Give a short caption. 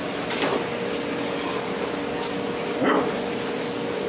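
Pembroke Welsh corgi giving short, sharp barks at a live lobster.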